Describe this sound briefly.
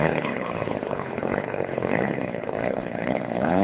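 Small engine of a radio-controlled model airplane.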